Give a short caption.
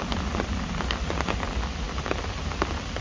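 Steady rain falling on tree leaves and wet ground under a woodland canopy: a constant hiss with many separate close drops heard as sharp ticks, over a low steady rumble.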